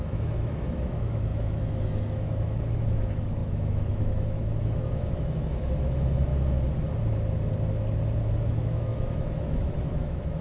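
Moving bus heard from inside the passenger saloon: a steady low engine and road rumble with a whine that wavers slightly in pitch as it drives along.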